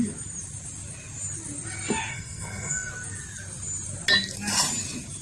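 A metal spoon scraping and scooping cooked biryani rice in an aluminium pot, with one sharp clink of spoon against the pot about three quarters of the way through. Chickens cluck faintly in the background.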